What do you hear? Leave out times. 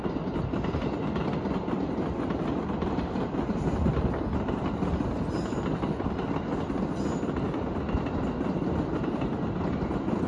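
Electric commuter train running along the tracks below.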